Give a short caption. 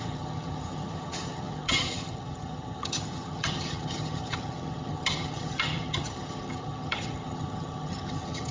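A wooden spatula scraping and knocking against a metal baking tray as small pizzas are lifted: a scattering of sharp clicks and scrapes.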